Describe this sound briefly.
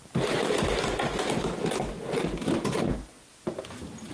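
A cardboard shipping case being opened and unpacked: irregular scraping, tearing and rustling of cardboard, with sharp clicks and knocks as the boxes inside are pulled out and set down in stacks.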